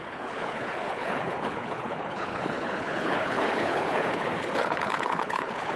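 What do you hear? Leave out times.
Lake Erie waves washing and splashing over a flat rocky shoreline shelf, the water noise rising and falling in slow surges.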